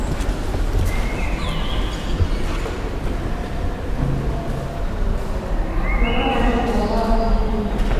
people speaking, birds, steps, door slap, reverb.
Perugia, Italy, 23 May 2014